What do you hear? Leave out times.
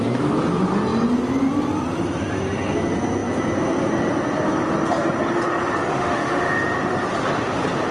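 Electric tram's traction motors whining.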